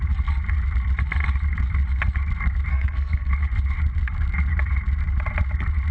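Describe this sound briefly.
Wind rumbling loudly on the camera microphone as a mountain bike rolls fast down a dirt and gravel fire road, with scattered small clicks and rattles from the bike over the rough surface.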